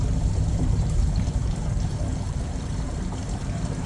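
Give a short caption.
Steady running water, pouring and trickling.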